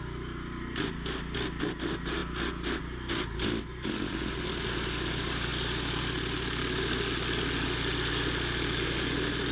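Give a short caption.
Drain-jetting machine's engine running steadily.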